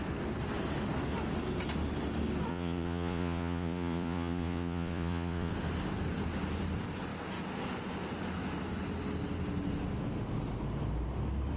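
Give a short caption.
Heavy diesel trucks, UD Quester tractor units and a Hino Ranger, driving past close by one after another.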